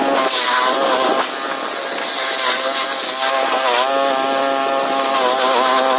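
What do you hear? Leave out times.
Small gas engine of a walk-behind lawn mower running while cutting tall grass, its pitch sagging briefly and recovering several times as it takes the load.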